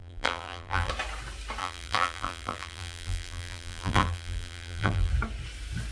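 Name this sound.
frying onion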